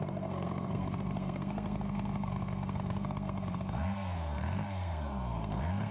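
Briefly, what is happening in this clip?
McCulloch Model 33B chainsaw's two-stroke engine on its test run after a carburetor rebuild.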